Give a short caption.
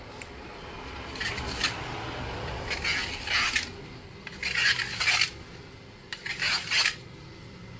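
Table knife cutting through a steamed dhokla in a metal plate. The blade clicks and scrapes against the plate in short strokes, repeated at uneven intervals.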